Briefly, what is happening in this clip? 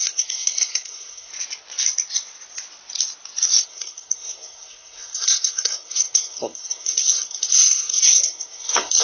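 Band-type piston ring compressor ratcheting in quick runs of sharp clicks as it is wound tight around the new seal ring on a cast iron Powerglide's front servo piston.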